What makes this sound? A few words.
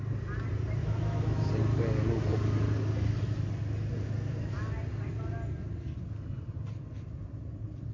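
vehicle engine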